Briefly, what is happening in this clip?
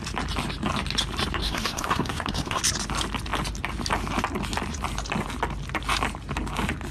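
Pug puppies snuffling and smacking as they suckle and mouth: a dense, uneven run of small wet clicks with panting breaths.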